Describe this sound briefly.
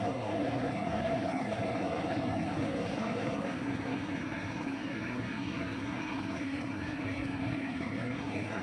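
Small boat's motor running steadily under way.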